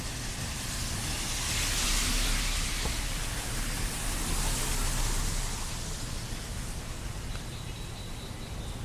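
A vehicle passing close by on a city street: a hiss of tyre and engine noise swells over about a second and a half, holds for a few seconds, then fades away over a steady low traffic rumble.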